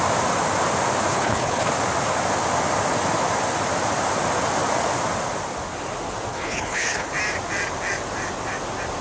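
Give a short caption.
Water pouring over a low river weir, a steady rushing.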